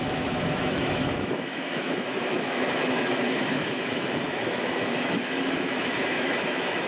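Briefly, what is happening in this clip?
Passenger coaches rolling out and away along the rails.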